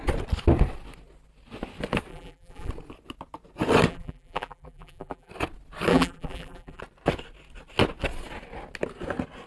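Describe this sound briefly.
A cardboard parcel being opened by hand: packaging tearing and crinkling.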